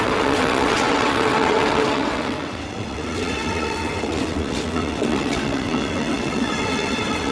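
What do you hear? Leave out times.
Double-deck regional push-pull train passing close at speed: a rolling rumble that builds, with rhythmic wheel clicks over the rail joints.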